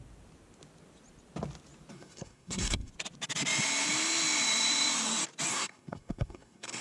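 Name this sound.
drill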